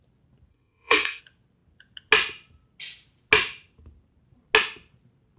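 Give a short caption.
Knife slicing a peeled banana on a plastic cutting board.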